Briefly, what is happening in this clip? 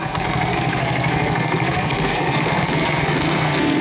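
Yamasaki motorcycle's warm engine idling with the choke off.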